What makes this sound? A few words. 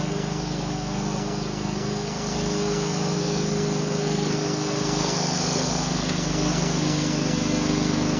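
lawn mower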